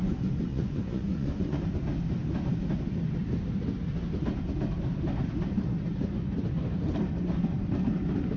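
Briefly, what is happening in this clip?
Steam train drawing in along the platform.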